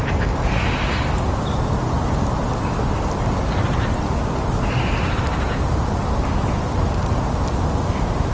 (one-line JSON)
{"title": "Abbey Wood, Belvedere, Greater London, UK - Tanya Boyarkina - Abbey Wood on a snowy day", "date": "2013-01-19 14:45:00", "description": "Snowy ambience in Abbey Wood.", "latitude": "51.49", "longitude": "0.12", "altitude": "46", "timezone": "Europe/London"}